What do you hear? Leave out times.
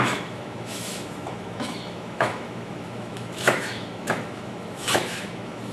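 Knife slicing a green bell pepper on a cutting board.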